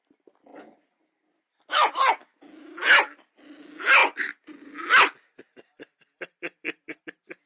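Miniature dachshund puppy barking, six loud barks with growling between them, then a fast run of short yaps about five a second. He is barking at his own reflection.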